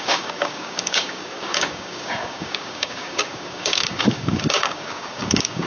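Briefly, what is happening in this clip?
Ratcheting wrench clicking and metal clinking against the bolts while the bolts of a Honda Ruckus's drive cover are snugged down by hand. The clicks come irregularly, some in quick little runs.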